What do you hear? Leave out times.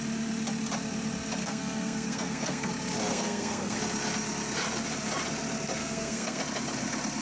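JCB 3CX backhoe loader's four-cylinder diesel engine running steadily while the backhoe digs, with scattered sharp knocks and clatter throughout.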